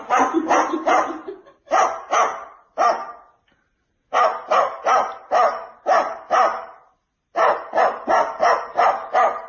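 White cockatoo imitating a dog's bark: short barks in runs of three to seven, about two or three a second, with short pauses between the runs.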